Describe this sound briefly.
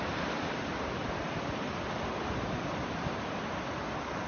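Small surf breaking and washing up over flat sand, a steady rush of water, with wind buffeting the microphone.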